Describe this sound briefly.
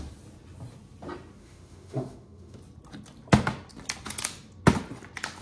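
Plastic water bottle tossed in bottle flips and hitting a kitchen countertop.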